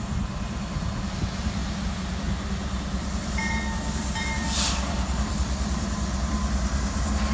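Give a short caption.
A train on the tracks close by, its locomotive giving a steady low rumble that grows a little louder.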